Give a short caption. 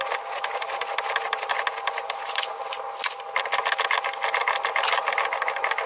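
Homemade shaping cutter on a lathe planing the teeth of a small gear, heard sped up as a rapid, faint run of fine ticks and scraping with a steady faint hum.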